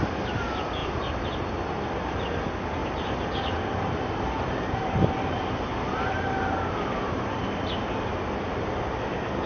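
Steady wind and harbour noise outdoors as a container ship passes, with a faint distant tone that rises then falls, twice, and a scattering of short high chirps.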